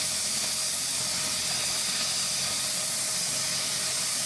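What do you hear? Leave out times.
Ansat helicopter's twin turboshaft engines and rotors running on the ground: a loud turbine hiss and whine.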